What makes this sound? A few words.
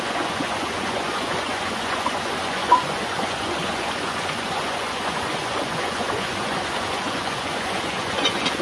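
stream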